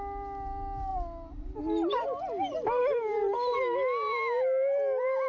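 Iberian wolves howling: one long, steady howl that dips slightly in pitch and ends about a second in, then several wolves howling together in overlapping, wavering howls.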